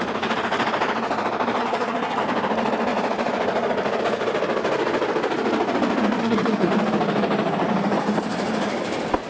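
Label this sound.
steam train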